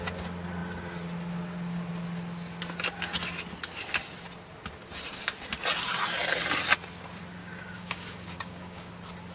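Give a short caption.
Thin scrapbooking paper crackling as it is handled.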